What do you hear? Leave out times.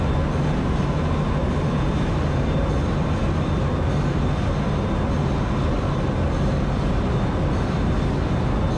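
Loud, steady engine-room din of a container ship's 62,000-horsepower main engine running at sea, with faint steady whines on top.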